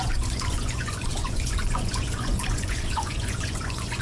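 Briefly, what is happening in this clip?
Onion and spices frying in oil in an aluminium karahi, a steady crackling sizzle, with a wooden spatula stirring and scraping the pan at times.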